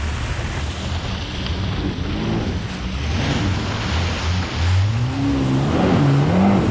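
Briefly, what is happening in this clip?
Yamaha VX Cruiser jet ski engine running over wind buffeting the microphone and the splash of choppy water.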